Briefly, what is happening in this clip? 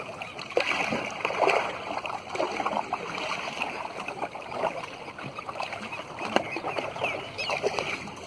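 Oars dipping and splashing as a wooden rowboat is rowed, with irregular splashes and water noise throughout.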